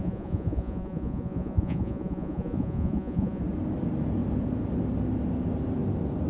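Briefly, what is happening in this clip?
Heavy diesel trucks in passing road traffic: a steady low engine and tyre rumble.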